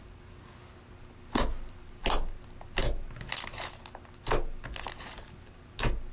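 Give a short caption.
Thick slime mixed with eyeshadow being squeezed, kneaded and poked by hand, giving sharp wet clicks and pops in quick clusters.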